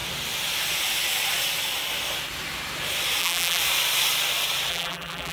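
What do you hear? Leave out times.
Union Pacific 844, a 4-8-4 steam locomotive, starting away slowly with steam venting at its cylinders.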